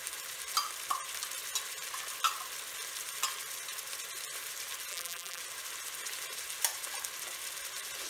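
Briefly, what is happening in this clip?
Chorizo meatballs and sliced black olives sizzling steadily in the pot of an electric rice cooker on saute mode, with a few sharp clicks of a fork against the pot.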